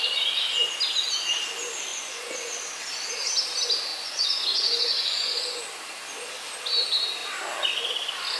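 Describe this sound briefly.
Small songbirds singing faintly.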